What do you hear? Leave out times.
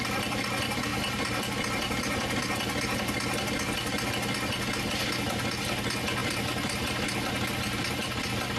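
York vertical compound marine steam engine running slowly on compressed air with the throttle barely cracked: a steady, even run of exhaust beats and clattering Stephenson valve gear.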